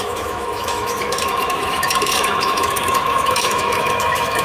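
Water running into a 1961 Briggs toilet tank through its ballcock fill valve: a steady hiss with a faint whistle-like tone, and a couple of light knocks partway through.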